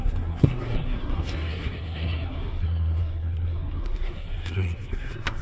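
Storm wind and rain on a camper van, heard from inside: a steady low rumble with a hiss above it, and a single knock about half a second in.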